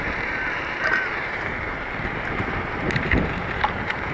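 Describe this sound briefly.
A steel-frame mountain bike riding over a rough dirt path: continuous tyre and wind noise with frequent rattles and knocks as the bike goes over bumps.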